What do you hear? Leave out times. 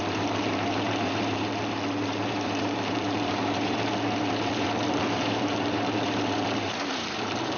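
Dragster's open-header V8 engine idling loudly and steadily.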